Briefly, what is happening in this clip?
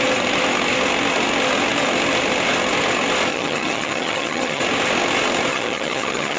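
QT4-26 automatic concrete block making machine running: a loud, dense, steady mechanical noise from its electric motors and vibrating mould, with a faint steady hum.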